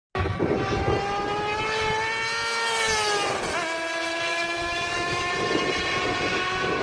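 Superbike engine running at high revs, its pitch climbing steadily and then dropping sharply once, a little past halfway, before levelling off. Near the end its note fades into a rising rush of noise.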